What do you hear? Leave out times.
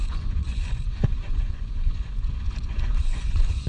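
Mountain bike ridden fast along a dirt forest trail: a steady low rumble of tyres and wind on the microphone, with frequent knocks and rattles from the bike over bumps and roots, and a few brief squeaks.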